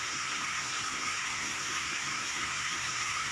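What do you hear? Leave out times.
Water gushing steadily out of a concrete culvert: a continuous, even rushing with no change.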